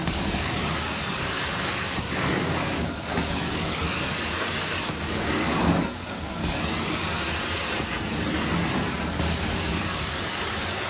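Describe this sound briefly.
Carpet-cleaning extraction wand drawn across carpet in repeated strokes.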